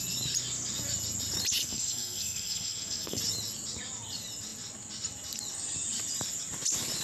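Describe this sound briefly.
Steady high-pitched insect drone, crickets.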